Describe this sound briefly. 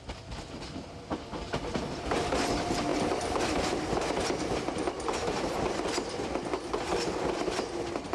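Meitetsu 7000 series Panorama Car electric train passing close by, its wheels clattering over the rail joints.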